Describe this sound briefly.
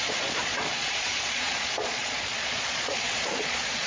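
Chicken livers stir-frying in a hot oiled metal wok.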